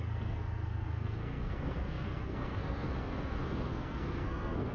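Motorcycle running steadily at road speed, with wind rushing over the microphone; a low engine hum sits under the wind noise and eases slightly after about a second and a half.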